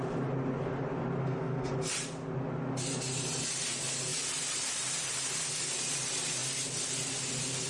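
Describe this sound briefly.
Steady hum of a paint booth's ventilation fan.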